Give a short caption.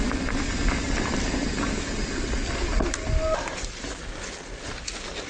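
Electric mountain bike with its motor switched off, coasting downhill.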